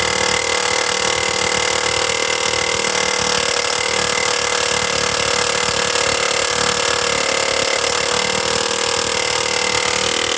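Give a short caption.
Ingersoll Rand pneumatic air hammer running continuously, hammering a pickle-fork bit into a steering-linkage ball joint to split it apart.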